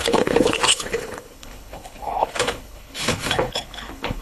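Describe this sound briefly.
Glass and ceramic bowls clinking and knocking together while crumbly stuffing ingredients are tipped from one into the other and handled.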